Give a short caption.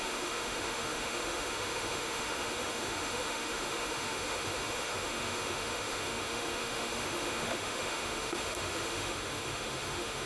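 A steady mechanical hum with hiss, like a running fan, unchanging throughout.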